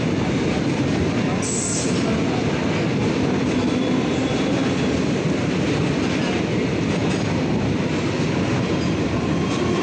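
A goods train's tank wagons running past close by: a steady, loud rumble and clatter of wheels on rail, with a brief high hiss about a second in.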